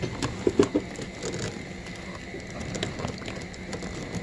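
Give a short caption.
Hand-warmer wiring connectors and harness wires being handled and pushed together by hand.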